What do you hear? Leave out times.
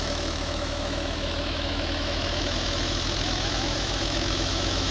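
Tractor engine running steadily, driving a wheat thresher, with the thresher's even rushing noise over the engine's low drone as wheat sheaves are fed in.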